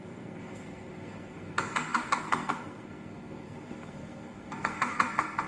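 A wire whisk knocking and scraping cake batter out of a plastic mixing bowl into a pan, in two bursts of quick clicks, about seven a second, each lasting about a second.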